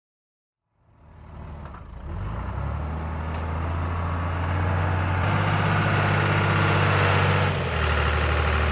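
Road sweeper truck engine running steadily with a hiss above it, fading in about half a second in; its note changes twice.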